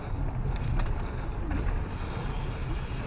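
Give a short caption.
Wind rushing over the camera microphone and tyres rolling over a dirt trail as a Propain Tyee full-suspension mountain bike descends at speed, with frequent short knocks and rattles from the bike over bumps.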